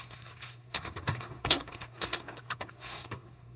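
Hands rummaging through craft supplies: scattered light clicks, taps and rustles of small items being moved and set down, the sharpest tap a little before the middle, over a faint steady hum.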